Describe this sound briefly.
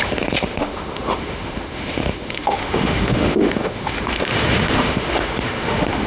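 Close-up eating sounds from a man chewing with his mouth, irregular smacks and clicks.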